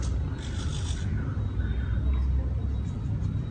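Small hobby servo motors of a robot arm whirring in two short bursts as the arm swings out. A steady low rumble runs underneath.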